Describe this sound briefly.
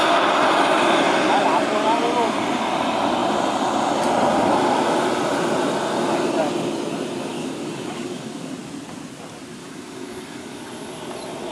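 Radio-controlled model jet taxiing.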